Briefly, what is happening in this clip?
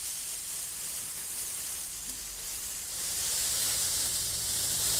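A very thin plastic produce bag rubbed and rustled by hand to imitate the hiss of waves on a shore.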